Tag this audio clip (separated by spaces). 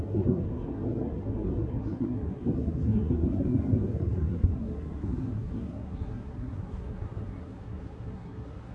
atmos atmosphere birds nature outside